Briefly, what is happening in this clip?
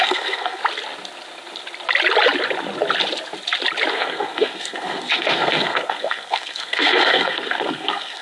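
Canoe paddling: irregular paddle strokes splashing and trickling in the water.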